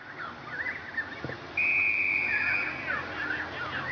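An umpire's whistle blown once: a single steady high-pitched blast of a little over a second, starting just under two seconds in and stopping play.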